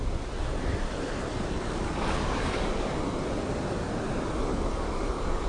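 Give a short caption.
Ocean surf washing up a sand beach, with wind buffeting the microphone.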